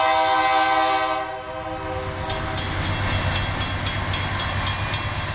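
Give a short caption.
BNSF diesel freight locomotive's air horn sounding the grade-crossing signal: two long blasts, a short one.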